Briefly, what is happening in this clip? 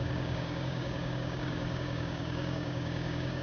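A 2021 Honda CBR650R's inline-four engine idling steadily at an even pitch.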